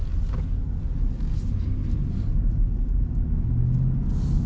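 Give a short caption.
Ford Super Duty 7.3-litre gas V8 accelerating, heard from inside the cab.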